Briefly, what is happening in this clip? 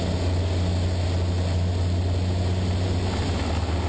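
Engine and propeller of a TL-Ultralight Sting light aircraft in flight, heard inside the cockpit: a steady, loud low drone.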